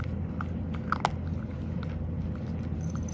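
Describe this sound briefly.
Cat chewing dry kibble.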